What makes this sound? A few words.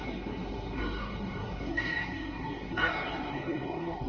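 chimes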